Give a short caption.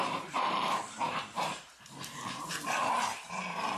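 Shiba Inus growling in bursts while tugging on a lead between their teeth: play growling in a tug-of-war.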